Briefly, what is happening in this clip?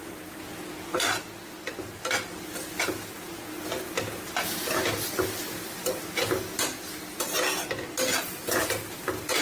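A utensil stirring chicken pieces in a steel pan of thin sauce, clinking and scraping against the metal many times in irregular strokes, over a steady low sizzle from the pan.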